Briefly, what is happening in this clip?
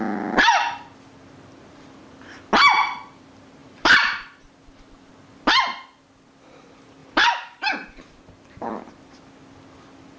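Chihuahua barking in short, sharp, high yaps, about a dozen in all, during play.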